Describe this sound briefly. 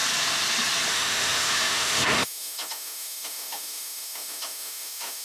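Sliced pork sizzling in a frying pan as it is stirred, with knocks and scrapes of a wooden spatula against the pan.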